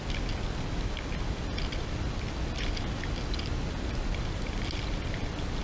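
Blizzard wind rumbling steadily on the microphone, with faint scattered ticks of snow striking the camera.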